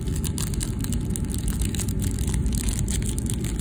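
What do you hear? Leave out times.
Foil wrapper of a trading-card pack crinkling and crackling in rapid, irregular bursts as it is torn and peeled open by hand, over a steady low rumble.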